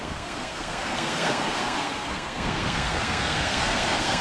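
Small wind-driven waves washing onto a rocky lake shore, with wind buffeting the microphone; the wind rumble grows louder about two-thirds of the way in.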